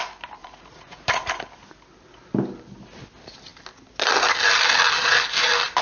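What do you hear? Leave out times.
Hand coffee grinders crunching beans.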